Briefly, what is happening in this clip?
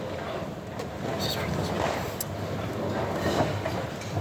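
Indistinct murmur of many voices talking at once, with no clear words and no instruments playing.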